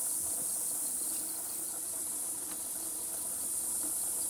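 Steady, high-pitched insect chorus in summer grass. Beneath it is a faint, steady low hum, the engine of the distant approaching diesel locomotive.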